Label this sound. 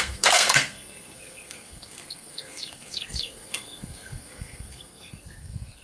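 rifle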